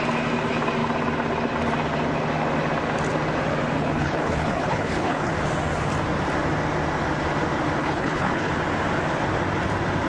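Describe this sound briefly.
Steady engine noise of a road procession passing below, mostly a long line of motorcycles riding by together.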